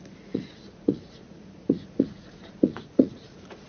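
Felt-tip marker writing on a whiteboard: about six short, faint strokes with gaps between them.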